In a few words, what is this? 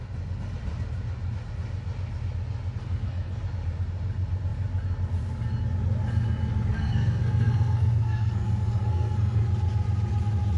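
freight train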